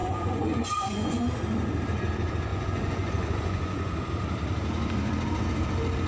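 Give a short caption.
KAI diesel locomotive running toward the listener, its engine growing steadily louder as it approaches, with a steady high whine.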